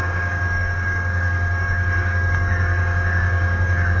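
BNSF diesel-electric locomotive running as the train passes, a low steady drone with faint steady tones above it, growing slightly louder and pulsing evenly toward the end.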